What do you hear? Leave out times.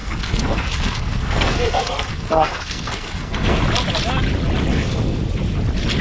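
Wind buffeting the microphone with a heavy rumble, over water splashing and sloshing as people wade knee-deep and work a fishing net by hand.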